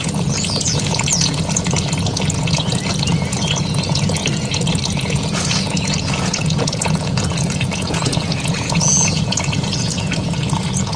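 Melted old-comb beeswax and condensed steam water running in a thin steady stream from a steam wax melter's outlet and splashing into a plastic bucket of liquid. A few faint high chirps sound over it.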